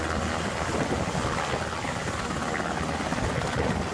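Firefighting helicopter hovering low while it takes on water, its rotor and engine running steadily with an even, rapid blade chop.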